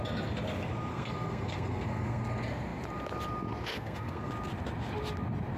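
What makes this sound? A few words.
reversing alarm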